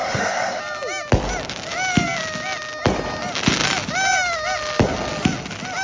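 Aerial fireworks going off, a sharp bang about every second as shells and rockets burst. Over the bangs come repeated short honking calls and a longer tone that slides slightly downward.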